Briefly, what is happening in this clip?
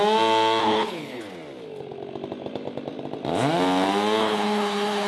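Gas chainsaw cutting through a stack of pine slabs, its pitch wavering as it bogs and recovers under load.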